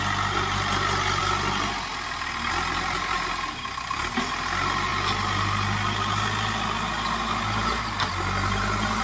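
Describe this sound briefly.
JCB 3DX backhoe loader's Kirloskar diesel engine running under working load.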